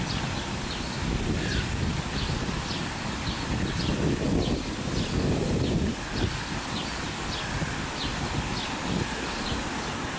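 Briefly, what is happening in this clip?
Eurasian coot chicks peeping.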